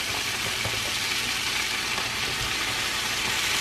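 Ham slices sizzling on a hot electric griddle: a steady frying hiss that builds a little toward the end.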